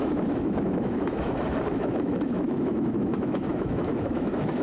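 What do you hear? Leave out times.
A train running by on the rails.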